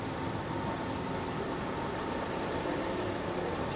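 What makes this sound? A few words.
motor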